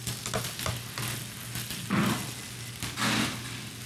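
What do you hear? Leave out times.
Hot fat sizzling on the plate of an electric contact grill, with a few sharp clicks of metal tongs as cooked burgers are lifted off and set down.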